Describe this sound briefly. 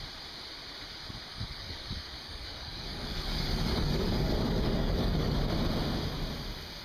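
A wave-driven coastal blowhole gushing: seawater pushed in by the waves forces river water up through a hole in the rock as a spout of spray.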